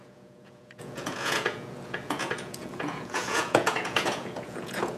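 A white plastic MacBook handled on a wooden table: a run of clattering knocks and sharp taps, starting about a second in.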